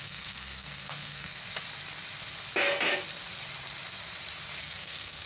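Hot oil sizzling steadily in a pan of frying potatoes and tomatoes as raw eggs are added, with a couple of light ticks and a short, louder burst of sizzle just before two and a half seconds in.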